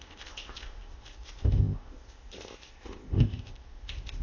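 Typing on a computer keyboard: a quick, irregular run of keystroke clicks as a line of text is typed, with a couple of louder low, soft thumps in the middle of it.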